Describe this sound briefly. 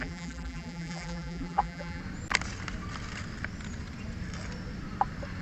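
Outdoor ambience: steady low background noise.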